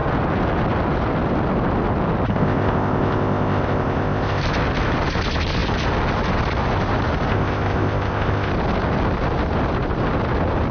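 Heavy wind buffeting the microphone of a camera on a bicycle riding fast downhill, a loud steady noise with no break.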